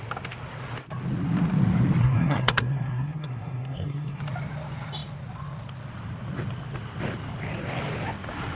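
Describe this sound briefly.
Handling noise of a motorcycle's plastic tail fairing being fitted, with a few sharp plastic clicks and knocks over a low background rumble.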